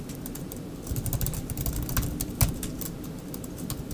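Typing on a computer keyboard: quiet, irregular keystrokes that start about a second in.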